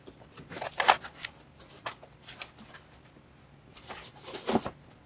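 Handling noises: a handful of short rustles and light taps as hands work an adhesive heating band and its thermostat around a plastic resin printer vat, the loudest shortly before the end.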